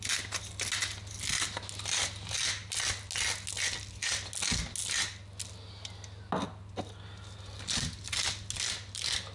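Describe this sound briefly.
A pepper mill grinding black pepper, twisted in quick strokes.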